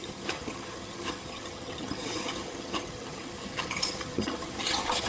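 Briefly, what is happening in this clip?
A person chewing a mouthful of penne pasta with closed lips.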